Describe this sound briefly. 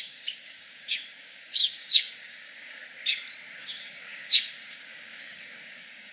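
Small songbirds chirping.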